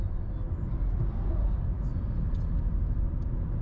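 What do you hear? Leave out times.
Cabin sound of a 2005 Honda CR-V under way: its four-cylinder engine running steadily under load, with road and tyre noise.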